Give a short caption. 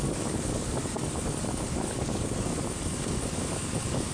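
Wind rumbling on the microphone of a moving motorbike, mixed with the engine and tyre noise of the ride.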